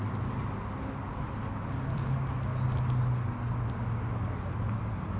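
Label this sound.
engine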